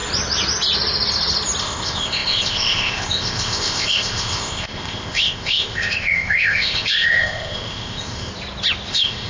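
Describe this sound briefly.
Small songbirds chirping and chattering: short high chirps and several runs of rapid, high chattering notes, overlapping at times, over a faint steady hum.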